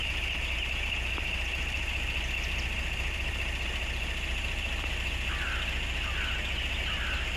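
Open-field ambience: a steady low rumble under a steady high buzzing hiss, with three short, faint calls about two-thirds of the way through.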